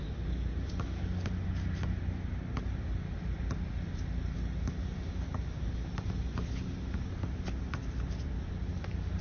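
Basketball bouncing irregularly on an outdoor hard court as it is dribbled, sharp separate bounces over a steady low rumble.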